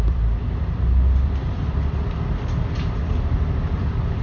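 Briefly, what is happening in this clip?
Volvo D10A-285 diesel engine of a Volvo Super Olympian double-decker bus running under way, heard from inside the bus, with the loud whir of its radiator cooling fan.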